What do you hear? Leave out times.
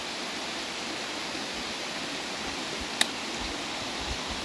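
Steady hiss of running water from a mountain creek and springs.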